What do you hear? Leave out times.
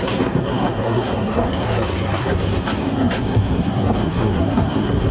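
A 1902 German-built steam train running along the track, heard from aboard: the carriages rattle and the wheels clatter steadily.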